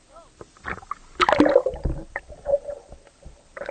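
Water splashing and sloshing over a camera as it goes below the sea surface, loudest about one and a half seconds in, followed by muffled underwater sound. Brief voices are heard at the start.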